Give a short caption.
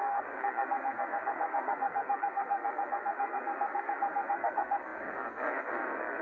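Shortwave receiver's speaker tuned to 3840 kHz lower sideband.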